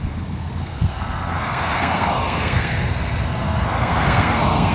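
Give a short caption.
A vehicle approaching.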